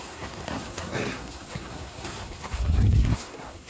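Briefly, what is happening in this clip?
Cotton bandana and cord rustling as they are handled and a knot is tied.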